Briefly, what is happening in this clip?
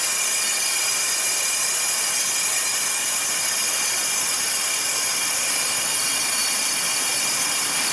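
Homemade propane burner, a copper nozzle in a cut-down propane tank, running steadily under a stockpot of water heating toward the boil: an even rushing hiss.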